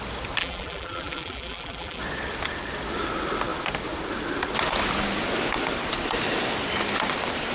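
About a dozen faint, sharp clicks and ticks at irregular intervals over a low steady background, the loudest a little over two thirds of the way through.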